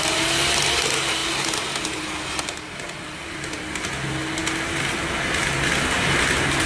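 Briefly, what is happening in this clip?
KATO N-scale model electric train running on the layout track.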